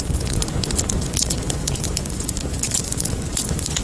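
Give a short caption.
Wood fire burning in a metal brazier, crackling with scattered sharp pops over a low steady rumble.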